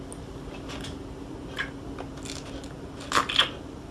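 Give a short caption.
Scattered light clicks and taps of small plastic pieces being handled in a plastic candy-kit tray.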